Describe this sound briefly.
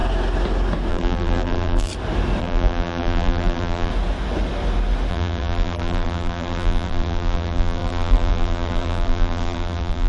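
Two coupled Class 185 diesel multiple units running their engines, with a steady low drone and a high thin whine.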